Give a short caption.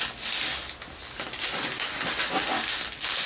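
A sheet of wrapping paper rustling as hands fold it into accordion pleats and press the creases flat, in a long series of short, uneven swishes.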